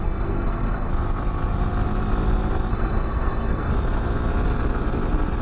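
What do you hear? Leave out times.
Yamaha R15 V4's single-cylinder engine running at a steady cruising speed, heard from the rider's seat under heavy wind rumble on the microphone.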